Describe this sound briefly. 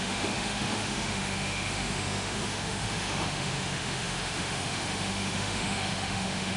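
Lifted first-generation Toyota 4Runner's engine running under load as it crawls up a rock ledge.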